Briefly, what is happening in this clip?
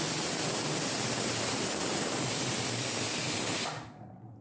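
Pressure cooker whistle.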